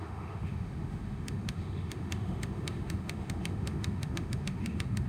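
Rapid run of short ticks from a portable cordless tyre inflator's setting button as the preset pressure is stepped up, about five a second, starting about a second in, over a low steady background rumble.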